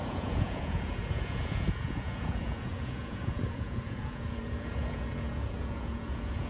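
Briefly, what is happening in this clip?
City street traffic heard from a moving bicycle.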